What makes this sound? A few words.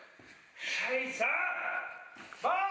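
voice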